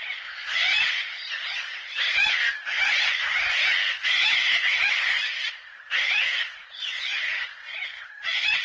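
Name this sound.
cockatoo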